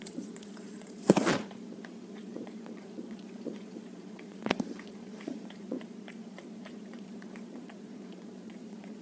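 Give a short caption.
A cat chewing and crunching peanuts in the shell from a ceramic bowl: scattered sharp clicks and crackles.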